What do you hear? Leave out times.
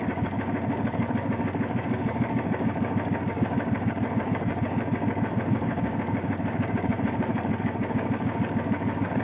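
Small engine of an outrigger fishing boat running steadily at low throttle, with a fast, even beat.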